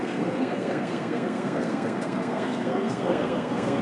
World Listening Day recording of the café ambience before boarding
IL, USA